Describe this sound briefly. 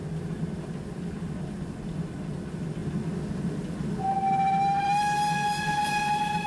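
Steam locomotive working along with rapid, even exhaust beats from its chimney, heard close up from the front of the engine.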